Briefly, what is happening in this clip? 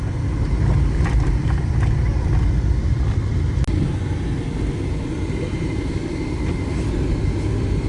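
Car driving on a rough, unpaved dirt road, heard from inside the cabin: a steady low rumble of tyres and running gear.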